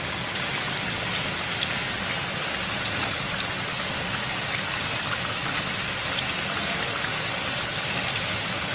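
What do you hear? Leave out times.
Purple yam fritters deep-frying in a pan of hot oil: a steady sizzle with scattered small pops and crackles.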